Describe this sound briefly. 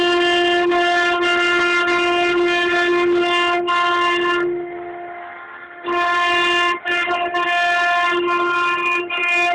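Six high-speed router spindles of a multi-head CNC relief carving machine whining at a constant pitch as they cut wooden panels.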